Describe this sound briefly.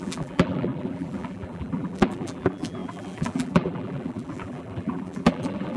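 Fireworks display: aerial shells launching and bursting in quick succession. Many sharp bangs sound over a continuous rumble of overlapping reports and their echoes, with a faint falling whistle now and then.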